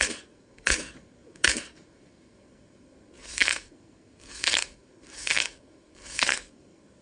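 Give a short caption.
A series of eight short, sharp clicks with dead silence between them.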